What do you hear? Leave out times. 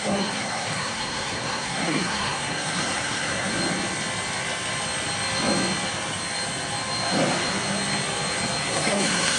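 Steady outdoor rushing noise picked up by a camcorder microphone.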